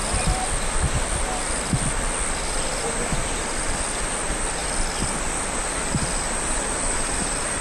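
Insects in the fields: a steady high-pitched drone with a short chirp repeating about once a second, over an even outdoor hiss and occasional low bumps.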